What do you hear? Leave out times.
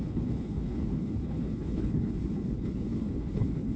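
Steady low roar inside the passenger cabin of a Boeing 737 during descent: its CFM56 turbofan engines and the airflow over the fuselage, level and unchanging.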